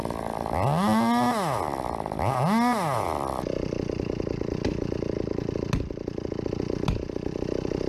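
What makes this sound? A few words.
chainsaw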